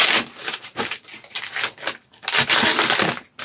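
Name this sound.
wrapping paper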